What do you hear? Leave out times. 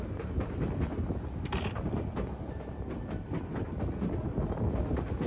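White Pass & Yukon Route narrow-gauge train rolling along the track.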